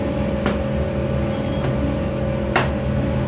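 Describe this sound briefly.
Plastic clicks as the ribbon cartridge of an Epson LX-350 dot-matrix printer is fitted by hand.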